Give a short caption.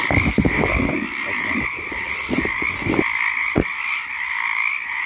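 A chorus of frogs calling without pause from the water, with a few rustles and thumps from moving through dry stems and leaves.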